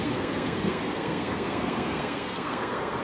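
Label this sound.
sea waves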